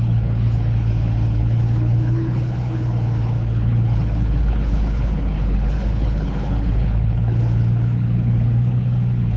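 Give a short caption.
UAZ off-roader's engine running steadily under load, heard from inside the cabin as it crawls through deep mud and water.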